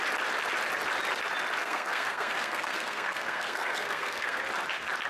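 Audience applauding, a sustained round of dense clapping that eases off slightly near the end.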